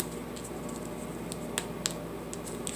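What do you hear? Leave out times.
Paper card layers being handled and pressed into place with fingertips: faint scattered ticks and light rustles of cardstock.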